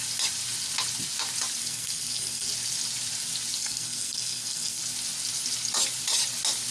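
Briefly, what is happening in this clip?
Chopped red onion and garlic sizzling in hot oil in a wide metal wok, stirred with a metal spatula that scrapes and clicks against the pan now and then.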